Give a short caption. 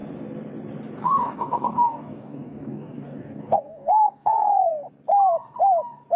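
Spotted dove singing its 'kuk 3' coo.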